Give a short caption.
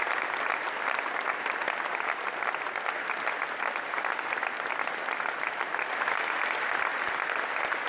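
Large audience applauding in a long, sustained ovation.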